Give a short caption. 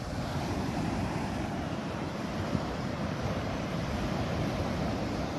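Ocean surf breaking and washing up the beach.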